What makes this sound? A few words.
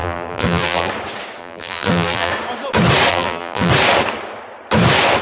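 gunshot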